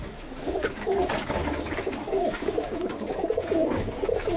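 Many domestic pigeons cooing at once inside a loft, their calls overlapping continuously.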